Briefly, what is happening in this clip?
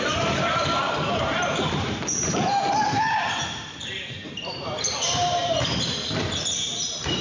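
Live basketball play on a hardwood gym floor: the ball bouncing as it is dribbled, sneakers squeaking in short sliding chirps, and players' voices calling out, all in the echo of a large hall.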